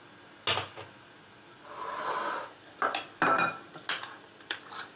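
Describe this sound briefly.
A metal spoon knocking and clinking against glass mixing bowls.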